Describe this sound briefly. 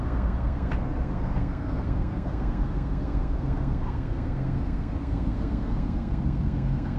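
Road traffic noise: a steady rumble of car engines running along a street.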